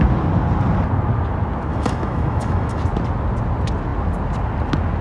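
Tennis balls struck by rackets in a hard-court singles rally: two sharp, loud hits about two seconds in and near the end, with fainter hits and bounces in between. A steady low rumble runs underneath.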